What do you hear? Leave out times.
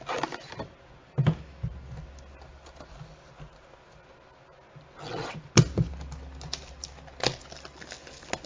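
Clear plastic wrap being torn and crinkled off a trading-card hobby box, with the cardboard box and foil card packs handled, in scattered rustles and clicks.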